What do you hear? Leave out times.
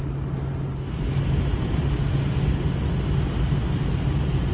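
Pickup truck with a truck camper driving, heard from inside the cab.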